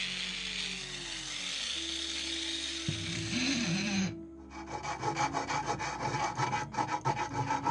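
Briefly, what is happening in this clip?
Angle grinder cutting through a motorcycle exhaust pipe: a loud, steady grinding whose motor pitch wavers as the disc bites into the metal.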